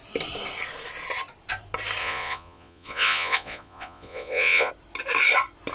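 A spoon scraping the last of the sticky honeycomb toffee mixture out of the pan, in several short scrapes over a faint steady hum.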